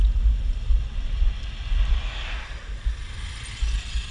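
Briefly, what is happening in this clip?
Steady low rumble of wind on the microphone while cycling.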